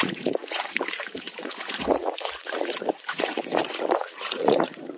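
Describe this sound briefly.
Shallow water sloshing and splashing irregularly, one splash after another, as it is stirred by hand.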